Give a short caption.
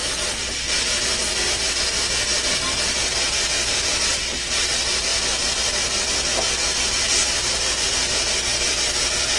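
Steady hiss with a low electrical hum underneath: the high-gain noise floor of a recording made in a silent room, with no distinct knock or voice standing out.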